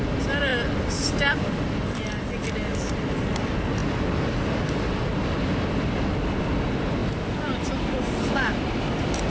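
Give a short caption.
Steady road and engine noise of a car at highway speed, heard inside the cabin, with faint short higher sounds scattered through it.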